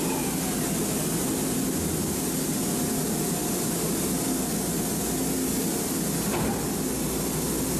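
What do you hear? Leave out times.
MARTA rapid-transit train pulling into an underground station and braking to a stop.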